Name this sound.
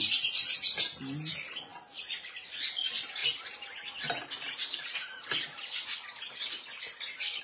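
bird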